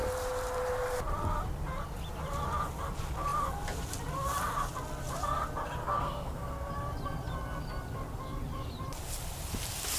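Chickens clucking in a run of short, irregular calls that die away about two-thirds of the way through, over a steady low rumble.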